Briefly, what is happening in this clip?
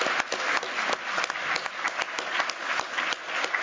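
Audience applauding steadily, a dense stream of many hands clapping at once.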